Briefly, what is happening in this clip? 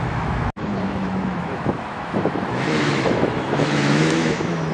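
Several performance cars leaving one after another, their engines revving up and accelerating hard as they pass, in separate clips joined by abrupt cuts.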